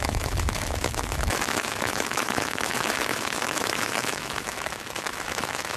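Light rain falling on a tent, heard from inside as many small scattered drop hits.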